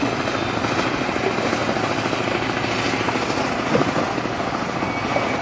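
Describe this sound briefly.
A ship's engine running steadily with a fast, even throb, over the wash of water along the hull.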